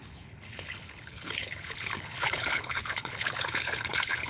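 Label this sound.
water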